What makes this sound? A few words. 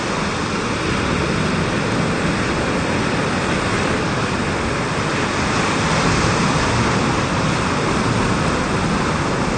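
ocean surf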